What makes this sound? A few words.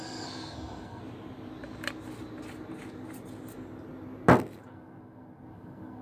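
aircraft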